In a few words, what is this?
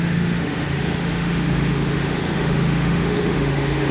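engine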